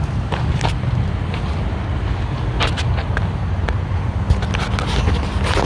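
Footsteps crunching on gravel, a few scattered steps, over a steady low hum.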